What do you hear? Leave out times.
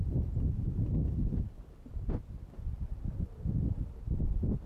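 Footsteps knocking on wooden boardwalk planks, mixed with heavy rumbling close to the camera's microphone.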